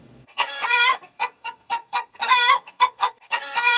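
Chicken clucking: a quick run of short clucks starting about half a second in, broken by three longer drawn-out calls about a second and a half apart.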